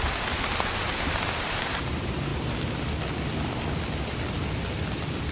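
Steady light rain falling on dead leaves and straw. The hiss grows slightly duller about two seconds in.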